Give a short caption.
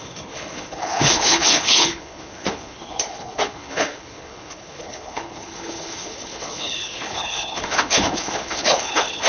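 Angle grinder with a flap disc sanding a carved wooden shovel handle: a loud, steady whine with a hiss of abrasion.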